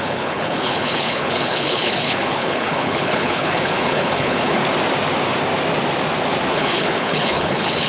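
Floodwater rushing steadily down a concrete channel, with spells of hissing, crackling sparks from live electrical wires about half a second in and again in the last couple of seconds. Near the end a woman gives one short cry that rises and then falls in pitch.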